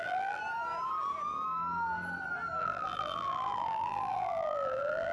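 Two ambulance sirens wailing together, each sweeping slowly up and down in pitch over about five seconds, out of step so that one rises while the other falls.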